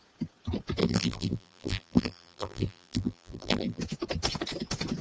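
Typing on a computer keyboard: quick runs of key clicks, starting about half a second in, with short pauses between bursts.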